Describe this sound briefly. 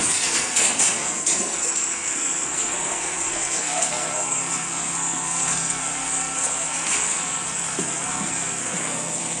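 Richpeace computerized single-head quilting machines running together: a steady motor hum and a high whine under the rattle of the stitching heads.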